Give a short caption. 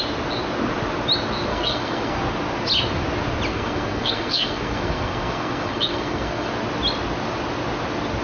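Small songbirds chirping.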